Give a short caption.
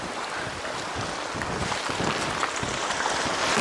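Wind buffeting the microphone over sea surf washing against rocks.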